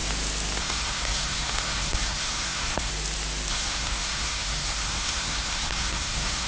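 No recorded sound, only the noise floor of a silent film transfer: a faint steady hum and hiss, with three faint clicks, about two seconds in, three seconds in and near six seconds.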